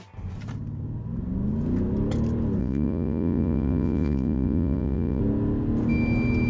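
Audi SQ7's 4.0 TDI V8 diesel at full throttle from a standstill, heard inside the cabin. The engine note climbs through the gears, with two brief dips at the automatic gearbox's upshifts. Near the end a steady high beep sounds for about a second and a half.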